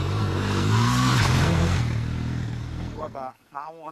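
Motorcycle accelerating past close by on a dirt track. The engine pitch rises and the noise is loudest a little over a second in, then fades and cuts off near the end, where voices take over.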